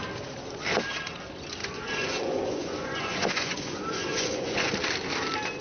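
A large kitchen knife slicing lemons, limes and oranges, the blade knocking sharply on a wooden cutting board about three times. Birds chirp in the background.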